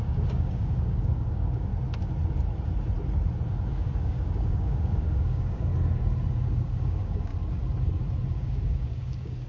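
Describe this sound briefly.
Steady low rumble of a car driving on a wet road, heard from inside the cabin.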